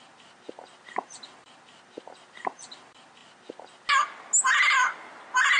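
Yellow-headed amazon parrot giving three loud, harsh squawks in the second half, after a few faint short clicks.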